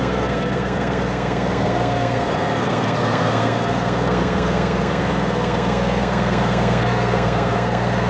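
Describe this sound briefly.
Cummins NTA-400 855 six-cylinder turbo diesel engine of a 1986 Freightliner dump truck running.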